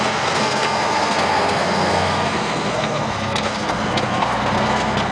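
Heavy truck's engine running steadily under way, heard from inside the cab along with road noise, and a few small rattles and clicks in the second half.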